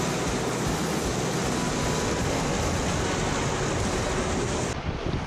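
Sea surf washing and breaking over a rocky shore, a dense steady rush, with wind on the microphone; the sound changes abruptly about five seconds in.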